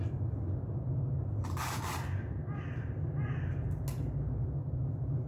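A crow cawing several times, loudest about one and a half seconds in, over a steady low hum; a single sharp click about four seconds in.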